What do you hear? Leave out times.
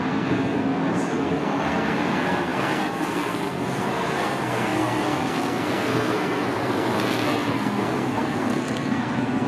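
A full field of Sportsman stock cars racing together on a short oval, their engines running at high revs in a loud, steady drone whose pitch swells and dips as the pack sweeps around the track.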